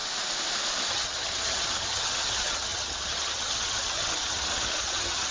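Waterfall pouring down a rock face and splashing into a pool: a steady, even rushing hiss.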